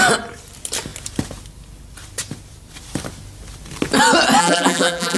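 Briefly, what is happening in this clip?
A person coughing in a quiet room.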